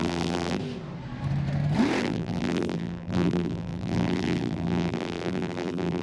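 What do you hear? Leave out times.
Avenger monster truck's engine revving hard in repeated swells, its pitch rising and falling over and over, with a few stretches held at steady high revs.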